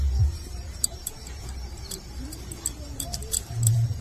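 Small handheld metal grater scraping a piece of cheese, heard as light, irregular ticks and scrapes.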